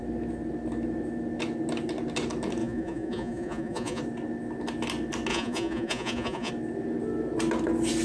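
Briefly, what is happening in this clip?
Irregular clicks of the push buttons on an Oster Accurate Blend 14 blender being pressed and tapped by a finger, in several quick runs, with the motor not running.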